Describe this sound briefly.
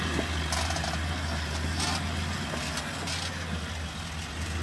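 Toyota LandCruiser VDJ76's 4.5-litre turbo-diesel V8 running steadily at low revs while the truck crawls over rock in low range, with a few sharp knocks.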